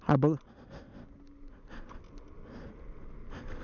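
Varla Eagle One dual-motor electric scooter pulling away gently in Eco mode: a rush of wind and road noise that builds steadily as it gathers speed.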